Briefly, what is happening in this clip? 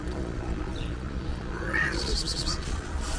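Calico cat meowing.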